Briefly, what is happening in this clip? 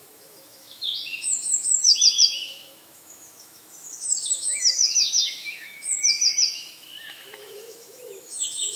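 Several wild birds singing.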